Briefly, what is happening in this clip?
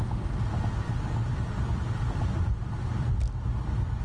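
Steady road noise inside a moving car's cabin: a low rumble of engine and tyres on wet pavement, with a hiss of tyre spray above it.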